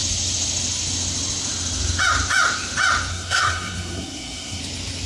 Sound effects > Animals
BIRDCrow-Samsung Galaxy Smartphone, CU and Distant American, Cawing, Faint Cicada Hiss Nicholas Judy TDC
American crows cawing up close and distant with faint cicada hiss.
distant, caw